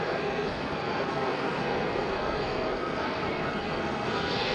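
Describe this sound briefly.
Boeing 767-300's twin turbofan engines running at low taxi thrust.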